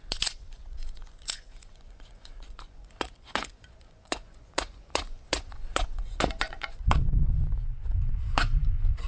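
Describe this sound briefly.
A hatchet splitting kindling on a wooden chopping block.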